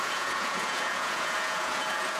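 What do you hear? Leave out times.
Three-rail O gauge model train, a CP Rail locomotive hauling black hopper cars, rolling past on the track: a steady noise of wheels running on the rails with a faint held tone from the running gear.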